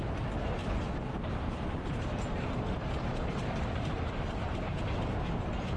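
Funfair ski jump ride car running at speed round its track: a loud, steady rumble and rattle of wheels on the rails.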